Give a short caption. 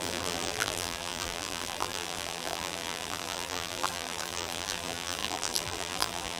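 A dog eating from a wooden bowl: scattered crisp clicks and crunches of chewing and licking at irregular times, over a steady hiss.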